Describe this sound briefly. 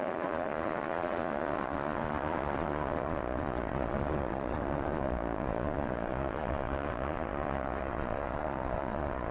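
Jet engine noise from a Boeing 787 Dreamliner's Rolls-Royce Trent 1000 engines on the landing rollout: a steady whine over a broad rumble.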